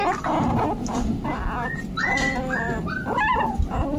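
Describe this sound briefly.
A young animal whimpering.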